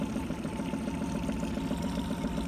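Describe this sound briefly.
Boat motor idling: a steady low hum with a fast, even flutter.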